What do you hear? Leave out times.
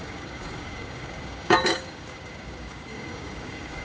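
A cup-type oil filter wrench being pulled off a freshly tightened oil filter. There is a light click.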